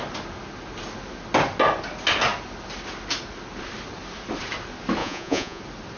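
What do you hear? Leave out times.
Small metal tools and sockets clinking and tapping as they are picked up and handled: scattered sharp clinks.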